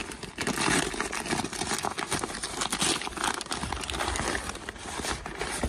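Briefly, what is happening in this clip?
Thin paper wrapping rustling and crinkling as a hand rummages through paper-wrapped parcels in a cardboard box.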